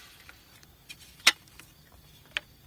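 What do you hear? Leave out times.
Sharp, irregular clicks and clacks of a folding camping table being assembled, its metal frame and slatted top knocking and snapping into place. Insects chirp faintly behind.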